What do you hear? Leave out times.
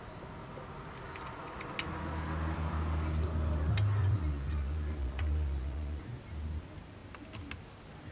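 Scattered light metallic clicks and clinks of a screwdriver and small parts being worked on a Yamaha 90 outboard's carburetor.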